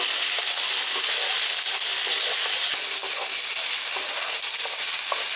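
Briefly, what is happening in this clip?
Diced onion sizzling in melted butter in a non-stick frying pan.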